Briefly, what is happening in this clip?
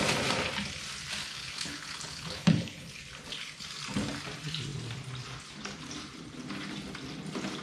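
Kitchen tap running into a stainless-steel sink while bean sprouts are rinsed by hand under the stream.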